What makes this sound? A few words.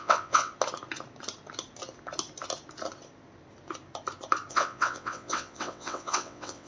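spoon and cup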